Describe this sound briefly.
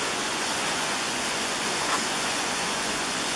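Steady outdoor hiss with a few faint rustles and snaps of footsteps through leafy forest undergrowth.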